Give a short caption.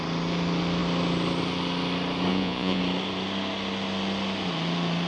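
International Pro Farm pulling tractor's turbocharged diesel running flat out under load while it pulls the sled. Its pitch holds steady.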